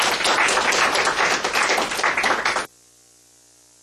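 Audience applauding: a roomful of hands clapping, cut off abruptly about three seconds in.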